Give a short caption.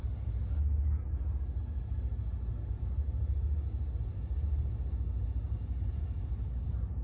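Steady low rumble inside the cabin of a Fuxing high-speed train.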